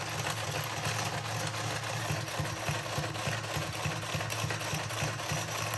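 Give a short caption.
Battery toy dinosaur slide's small electric motor and gearbox running hard, with the plastic stair-step conveyor clattering as it lifts the figures, overdriven at 10 to 15 volts.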